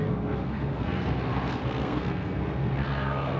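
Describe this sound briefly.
Several racing side-by-side UTV engines running hard together, their pitches rising and falling over each other as they accelerate and lift through the dirt track's jumps and turns.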